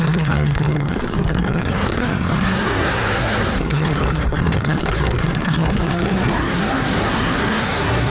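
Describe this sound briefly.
Classic racing sidecar outfit's engine heard onboard at speed, its revs climbing and dropping again and again through the gears and corners, over a constant rush of wind noise.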